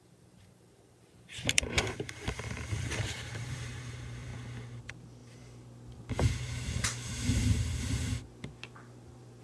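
Power wheelchair's electric drive motors running in two stretches of driving, the first about three seconds long and the second about two, with sharp clicks as each begins.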